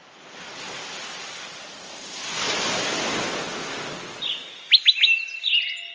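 Ocean surf: a wave swells and washes in, loudest about two and a half seconds in, then fades away. From about four seconds in, small birds chirp with quick whistled notes and sharp falling sweeps.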